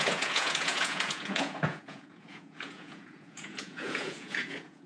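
A soft carry case packed with drone gear being pressed and closed by hand: a dense rasping rub for about two seconds, then quieter scattered clicks and short scrapes.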